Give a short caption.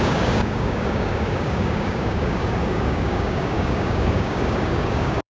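The Rhine Falls waterfall.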